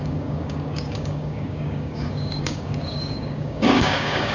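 Light metallic clicks and clinks of hand tools and small parts on a bare Honda C800 engine crankcase, a few separate ticks, with a louder rattling clatter of parts being handled near the end.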